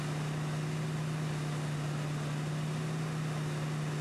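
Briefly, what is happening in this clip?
Ski tow boat's engine running steadily at towing speed, a constant low drone, over an even rush of water.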